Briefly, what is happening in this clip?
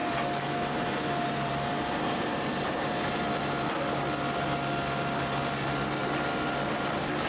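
Volvo EC55D mini excavator's diesel engine running steadily as the machine works, with a steady whining tone over the engine hum.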